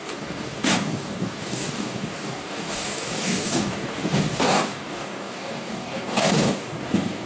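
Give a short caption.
Cardboard carton being opened and handled by hand: rustling with about five short, sharp scrapes and rips as the flaps are pulled open.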